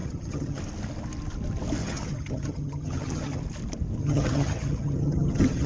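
Wind buffeting the microphone in a steady low rumble, with water lapping against the hull of an aluminium bass boat and a few short knocks or splashes.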